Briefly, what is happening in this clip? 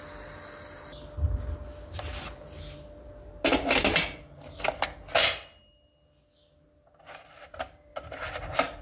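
Kitchen handling noises: a scattered series of clicks, knocks and clatters in a few clusters.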